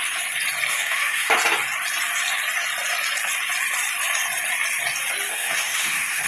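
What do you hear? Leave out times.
Liquid sizzling and bubbling steadily in a hot pan of frying vegetables just after water has gone in. The hiss slowly dies down, with a few sharp clicks.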